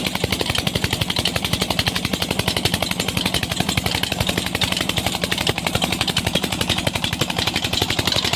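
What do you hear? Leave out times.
Single-cylinder Peter (Petter-type) diesel engine running steadily under load, driving a tube-well pump by a flat belt, with a rapid, even beat of exhaust pulses.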